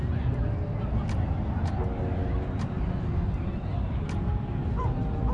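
Busy outdoor crowd ambience: many people's voices chattering at a distance over a steady low rumble, with a few short high yelps near the end.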